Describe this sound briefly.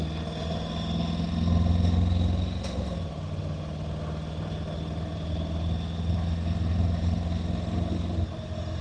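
Honda NC750X's parallel-twin engine running as the motorcycle is ridden, with road and wind noise.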